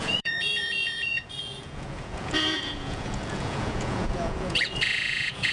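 Street traffic rumble with vehicle horns: a high, broken horn tone for about a second near the start, a short toot about two and a half seconds in, and a rapid high trill near the end.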